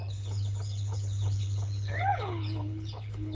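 Chickens clucking, with one drawn-out falling call about one and a half seconds in and a short rising call near the end. The hen is upset: a snake has just eaten one of her eggs from the laying box.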